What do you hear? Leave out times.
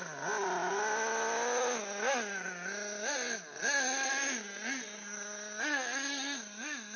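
Nitro RC buggy's small glow-fuel engine running and being revved over and over, its pitch swooping up and down in short bursts between steadier stretches.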